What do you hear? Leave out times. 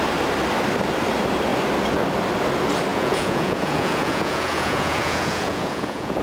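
Hong Kong double-decker electric tram running along its street rails, heard from the top deck: a steady running noise of the car and its wheels on the track, with wheel squeal on the rails.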